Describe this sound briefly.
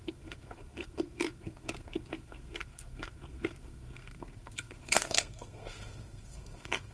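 Ruby chocolate-coated ice cream bars being eaten, close-miked: the frozen chocolate shell crackles and crunches between the teeth, with soft chewing of the ice cream.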